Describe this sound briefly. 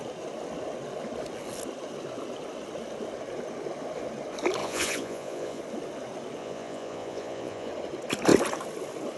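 Steady rushing of a flowing mountain stream, broken by a few short sharp noises.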